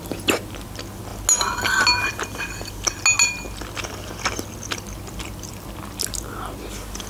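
Chewing a mouthful of soft dumplings, with a metal spoon clinking against a ceramic bowl in two short ringing bursts, about one and a half seconds in and again about a second and a half later.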